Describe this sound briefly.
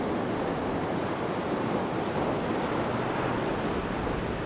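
Surf on a sandy beach: small waves breaking and washing up the sand, rising and falling in slow swells.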